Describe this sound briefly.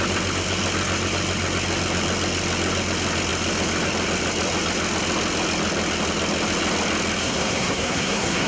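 Fairey Firefly's Rolls-Royce Griffon V12 aero engine idling steadily on the ground, propeller turning.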